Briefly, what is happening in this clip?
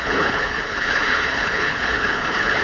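Suzuki Let's 4 moped scooter under way in traffic: steady wind rush on the microphone over the hum of its small single-cylinder engine, whose pitch drifts gently with the throttle.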